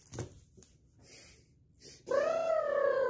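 Plastic snack wrapper crinkling and rustling with small clicks as it is handled. About two seconds in comes one long, high-pitched vocal sound that rises a little and then slowly falls.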